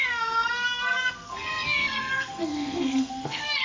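Scottish Fold cat yowling loudly in protest at being showered: four long meows, each rising then falling in pitch, the third one lower and shorter.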